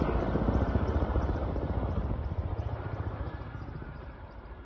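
Helicopter flying over, its rotor beat loud at first and fading steadily as it moves away.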